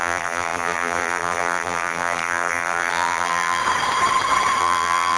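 Audience applauding steadily. About three and a half seconds in, a high, long-held tone rises over the clapping and keeps going.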